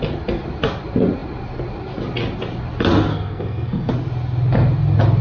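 Scattered light clicks and taps of a brush and small containers being handled on the shampoo basin ledge, with two sharper, louder knocks about halfway and near the end. A low steady hum comes in partway through.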